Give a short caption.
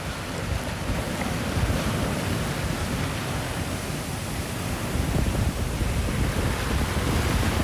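Wind buffeting the microphone and waves rushing and washing past the hull of a sailboat under sail in rough seas.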